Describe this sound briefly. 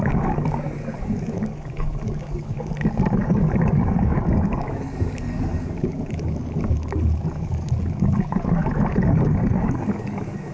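Underwater sound of a scuba diver breathing through a regulator.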